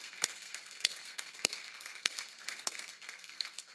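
Congregation applauding: a haze of scattered clapping with a few loud claps standing out at a steady pace, about one every 0.6 seconds, easing off slightly toward the end.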